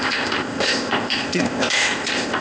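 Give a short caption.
An open-end wrench clinking on a snowblower's skid-shoe bolt and nut as the bolt is tightened, with the wrench lifted off and refitted for each short turn.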